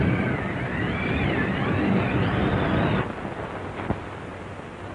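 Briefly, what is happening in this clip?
Wind howling, a whistle wavering up and down in pitch over a low rumble.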